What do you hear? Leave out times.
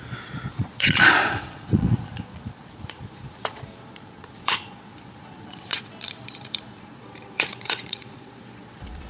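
Scattered sharp metallic clicks and taps of a screwdriver against a small steel part as it is driven into a hydraulic roof-lock cylinder piece by hand.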